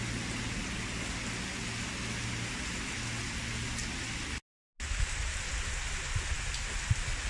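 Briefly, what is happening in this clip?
Heavy rain falling on a flooded street and pavement, a steady hiss of drops and splashing.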